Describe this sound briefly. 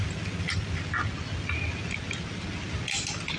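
Intermittent metallic clinks and clanks of a tool and bolt being worked at a bicycle's front mudguard mount while a headlight is fitted. They come in small clusters with quiet pauses between.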